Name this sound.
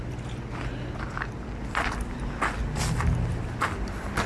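footsteps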